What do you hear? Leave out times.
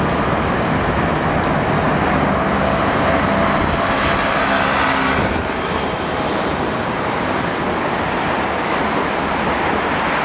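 City street traffic with a W-class tram running on its rails, a steady rolling rumble.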